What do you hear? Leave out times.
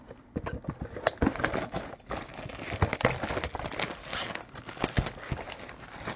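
Trading-card box and foil card packs being handled and torn open: several bursts of tearing and crinkling.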